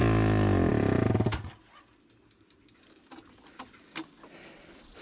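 Honda CB motorcycle engine running hard under load on a steep dirt climb, then falling in pitch about half a second in as it bogs down and stalls just before one and a half seconds in. After that only a few light knocks and scrapes from the stopped bike and the rider's feet.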